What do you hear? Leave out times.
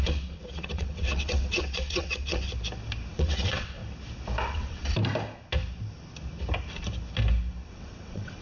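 Handling noise: clicks, knocks and rubbing as a pressure washer's metal wand and plastic spray gun are moved about and fitted together on a steel workbench.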